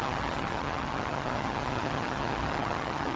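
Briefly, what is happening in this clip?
Steady outdoor background noise, an even hiss with a faint low hum, unchanging in level.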